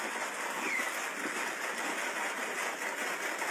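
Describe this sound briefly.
Wooden paddle scraping frozen nieve (hand-churned sorbet) off the inside of a metal garrafa canister set in a bucket of ice, a steady rough scraping noise without pause.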